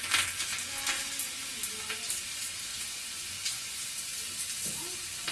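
Chopped garlic and cumin seeds frying in hot oil in a small tempering ladle for a dal tadka: a faint sizzle with a few small crackles scattered through it.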